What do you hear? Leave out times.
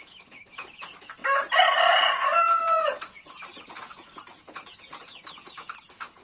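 Roosters.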